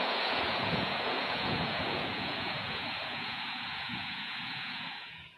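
Automatic car wash running: a loud, steady rush of water spray with the rotating brushes scrubbing the car. The noise stops fairly abruptly near the end.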